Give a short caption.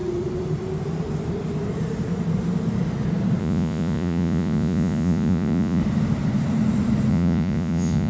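Kintetsu 20000 series 'Tanoshi' electric train pulling out.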